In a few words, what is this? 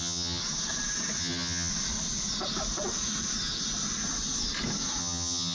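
insects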